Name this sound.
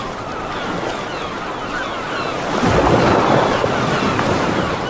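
waves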